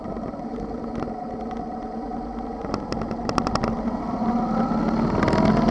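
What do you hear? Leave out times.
Motorcycle engine pulling away from a stop and rising in pitch as it speeds up.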